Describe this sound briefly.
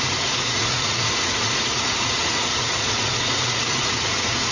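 Water running steadily.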